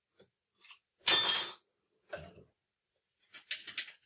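Metal handling sounds at a workbench: a loud, short metallic clatter with some ringing about a second in, a duller knock a second later, then a few quick light clanks near the end as the steel handle of a bench vise is worked. No welding arc is heard.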